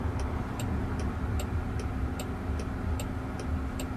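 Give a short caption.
A car's turn signal ticking steadily inside the cabin of a stopped Waymo Jaguar I-Pace, over a steady low hum.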